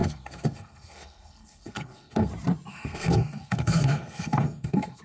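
A beehive divider board being slid down into a wooden hive box, scraping and knocking against the wooden frames and box sides in a series of irregular knocks.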